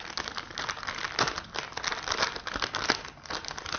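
Clear plastic decorating bag crinkling as hands fold its top back into a cuff: a run of small, irregular crackles.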